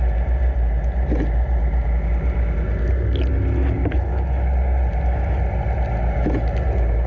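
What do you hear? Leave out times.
Underwater sound of a camera housing being towed behind a boat: a loud, steady low rumble of water rushing past the housing, with the tow boat's engine carried through the water as a steady hum, and a few faint ticks.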